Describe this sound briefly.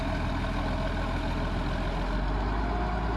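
Caterpillar 140G motor grader's diesel engine running steadily while it grades the sub-base, with a faint wavering whine above the engine note.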